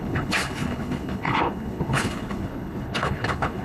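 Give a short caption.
Scattered plastic clicks and knocks as a Kenwood sandwich maker's housing and cooking plates are handled and fitted.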